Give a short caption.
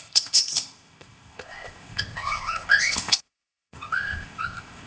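Baby macaque calling.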